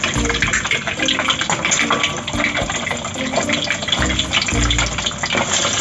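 Eggs frying in hot oil in a steel wok: a continuous crackle and spatter of oil. A spatula starts stirring and scraping the wok near the end.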